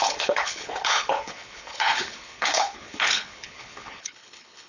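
Small metal hand tools and wire being handled on a workbench: a clatter of sharp clicks and metallic clinks for about four seconds, then a single click near the end.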